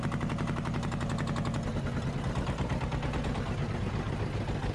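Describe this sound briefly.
Fishing boat's engine running under way as the boat chases a hooked fish that is taking line, a steady rapid pulsing sound.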